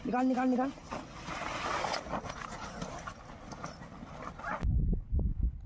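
A short shout, then rustling and scuffing of a bag being grabbed and feet moving over dry grass. About five seconds in, the sound changes abruptly to irregular low thumps.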